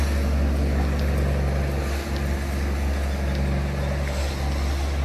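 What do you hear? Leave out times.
An engine running steadily at low revs: a deep, even drone that swells a little and eases off now and then.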